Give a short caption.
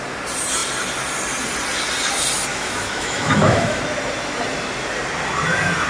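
Fiber laser tube-cutting machine working a steel C-profile: a steady machine hum with hissing.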